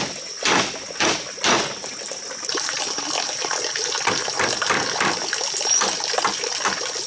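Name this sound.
hammer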